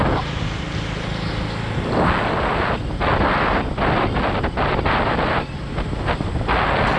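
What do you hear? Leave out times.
Wind rushing and buffeting over the microphone of a camera riding on a moving motorcycle, with a few brief lulls.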